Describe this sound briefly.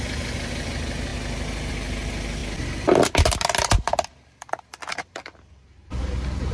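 A car tyre rolling over and crushing brittle plastic objects: several bursts of crackling and snapping.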